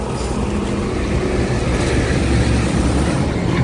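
A motor vehicle's engine running close by, a low rumble that grows louder over the first second or two and then holds steady.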